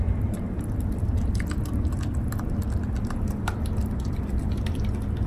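Thick blended green marinade poured from a small blender jar onto raw chicken wings: faint wet squishing with scattered small clicks, over a low steady hum.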